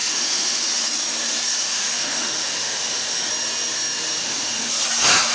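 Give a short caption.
DeWalt handheld electric blower running steadily with a high motor whine, blowing dust out of a drive's circuit-board module.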